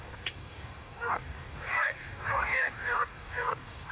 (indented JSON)
{
  "title": "Odervorland Groß Neuendorf-Lebus, Deutschland - pond, frogs",
  "date": "2015-05-31 18:35:00",
  "description": "pond near village Groß-Neuendorf, early evening frog concert\n(Sony PCM D50, DPA4060)",
  "latitude": "52.71",
  "longitude": "14.41",
  "altitude": "9",
  "timezone": "Europe/Berlin"
}